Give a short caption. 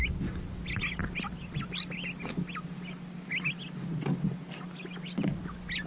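A small group of coturnix quail making many soft, short chirps and peeps.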